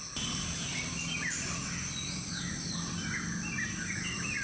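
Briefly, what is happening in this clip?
Small birds chirping, many short quick call notes, over a steady high trilling of insects.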